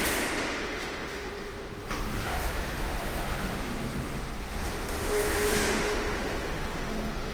strolling around at Halle, main station
(Sony PCM D50, Primo EM172)
27 October 2016, 20:15